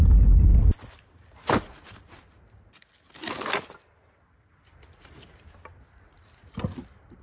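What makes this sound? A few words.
vehicle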